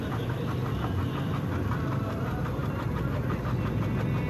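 Steady low rumble of an idling engine, with a faint even pulse.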